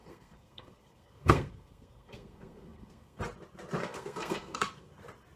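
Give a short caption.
Meatballs and a plate being handled at a cast-iron skillet: scattered knocks and clatters.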